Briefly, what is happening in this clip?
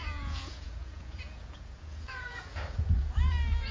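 Cat meowing for food.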